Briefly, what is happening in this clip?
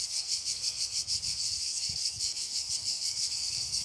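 A steady chorus of insects shrilling, a continuous fast-pulsing high-pitched sound that never lets up.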